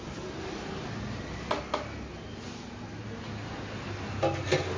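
Short clanks of a serving plate knocking against large aluminium biryani cooking pots as rice is scooped and layered, two pairs of knocks with brief metallic ringing, over a steady background rumble.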